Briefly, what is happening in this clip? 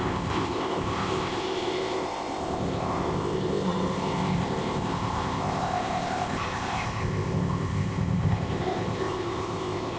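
Dirt-track race car engine at racing speed, heard from inside the car.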